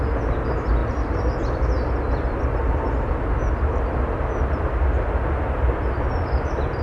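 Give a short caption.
Steady outdoor ambience: a constant low rumble of wind and distant traffic, with small birds chirping faintly in three short spells.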